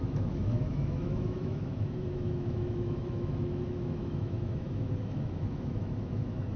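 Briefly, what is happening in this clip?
Fendt 720 tractor's six-cylinder diesel running steadily under ploughing load, heard inside the cab.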